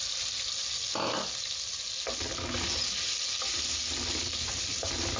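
Chopped garlic sizzling in melted butter in a metal pot while a wooden spoon stirs it, with a steady hiss throughout. The spoon knocks against the pot a few times, loudest about half a second in.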